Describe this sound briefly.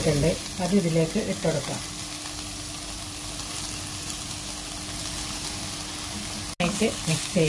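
Onion and shredded chicken frying in oil in a nonstick pan, sizzling steadily while being stirred with a plastic spoon.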